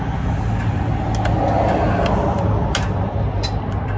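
Steady low background rumble with a hum. Over it come a few sharp plastic clicks as the Homelite 240 chainsaw is handled, the loudest about three seconds in. The saw is not running.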